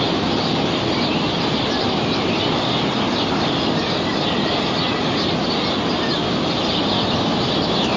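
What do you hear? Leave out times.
Dawn chorus of many small birds chirping and twittering continuously over a steady background hiss.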